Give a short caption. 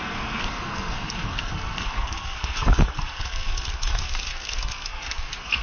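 Mountain bike rolling over a bumpy dirt and grass track, heard from a camera mounted on the bike.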